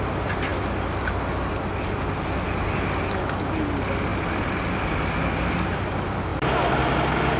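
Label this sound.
siren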